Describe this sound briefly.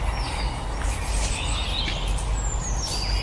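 Woodland birds chirping and calling over a steady low outdoor rumble.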